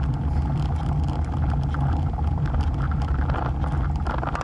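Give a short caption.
Road bike riding on a rough mountain road, heard through a camera mounted low by the front wheel: a loud, steady rumble of tyre and wind noise, with many small clicks and rattles from road bumps.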